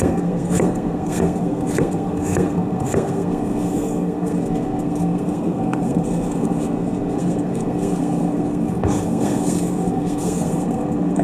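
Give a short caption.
Kitchen knife chopping red apple on a cutting board.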